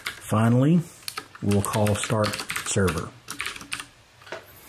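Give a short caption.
Typing on a computer keyboard: quick, uneven runs of keystrokes with short pauses between them.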